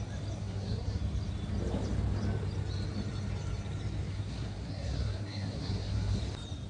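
Steady low outdoor rumble, with faint short bird chirps scattered over it.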